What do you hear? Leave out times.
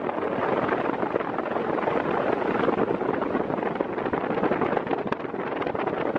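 Arno Silence Force VF40 40 cm fan running on its medium speed: a steady, even rush of air, with its airflow blowing onto the microphone.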